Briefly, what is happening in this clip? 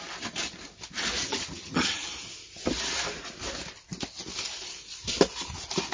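Cardboard packaging being handled: an inner cardboard box pulled up and out of its outer box, with irregular rustling and scraping and a few sharp knocks.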